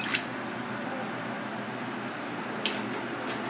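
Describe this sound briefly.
Tap water running and splashing into a stainless steel sink and bowl as fish fillets are rinsed and rubbed by hand.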